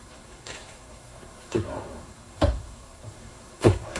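Brass 338 Lapua cases and a single-stage reloading press giving four separate sharp clicks and knocks, metal on metal, as cases are set into and taken out of the shell holder during neck sizing; the last two knocks are the loudest.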